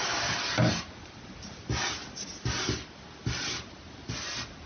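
Felt-tip marker drawing long strokes on heavy paper, a soft scratchy hiss in several stretches, with a few light knocks between them.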